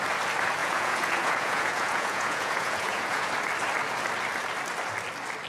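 Audience applauding in a hall: steady clapping from many hands, thinning slightly near the end.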